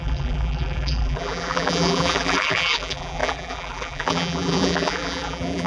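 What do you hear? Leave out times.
Skateboard on concrete: wheels rolling, with several sharp clacks of the deck and tail striking the ground.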